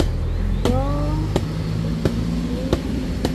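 Sharp clicks repeating about every two-thirds of a second over a low steady hum, with a short rising call about half a second in.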